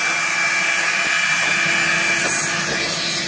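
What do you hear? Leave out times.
A corded electric machine running steadily: a continuous hissing whine with no breaks.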